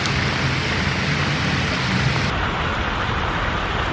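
Steady outdoor rushing noise with a low rumble, from wind on the microphone and distant traffic.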